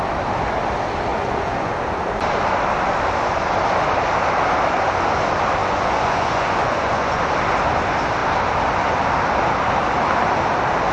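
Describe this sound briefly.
Steady roar of airliner jet engines.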